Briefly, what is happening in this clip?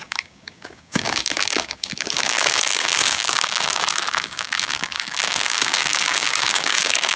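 The red foil and clear cellophane wrapping of a giant Lindt Lindor chocolate ball crinkling and crackling continuously as it is handled for unwrapping.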